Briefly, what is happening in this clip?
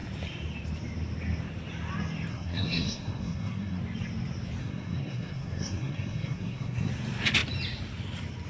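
Outdoor ambience: scattered short, high chirps come and go over a steady low hum.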